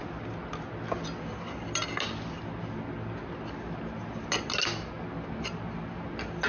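A few light knocks and clicks of small wooden pieces and a square being handled and set down on a wooden workbench, over a faint low hum.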